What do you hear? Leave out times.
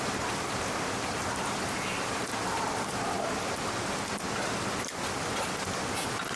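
Steady, rain-like hiss with a few sharp metal clicks of a metal spatula knocking against a metal pot as rice is stirred and scooped.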